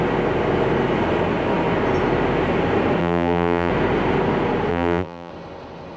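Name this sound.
overhead crane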